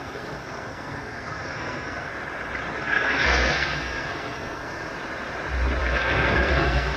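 Sea waves breaking and washing up a sandy beach, with a steady surf wash and two louder surges of breaking surf about three and five and a half seconds in.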